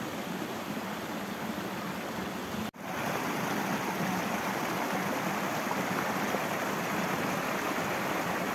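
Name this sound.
stream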